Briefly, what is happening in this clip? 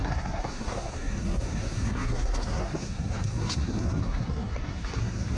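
Wind buffeting the microphone of a camera on a mountain bike descending a dirt trail, over the steady rumble of the tyres, with occasional sharp knocks and rattles as the bike hits bumps.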